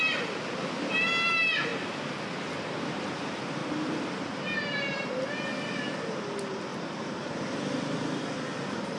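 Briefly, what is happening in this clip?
Baby long-tailed macaque giving short, high squeals that rise and fall.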